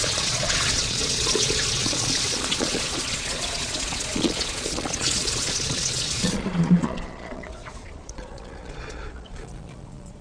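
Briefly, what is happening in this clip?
Water running from a wall tap into a metal basin, splashing as hands wash in the stream.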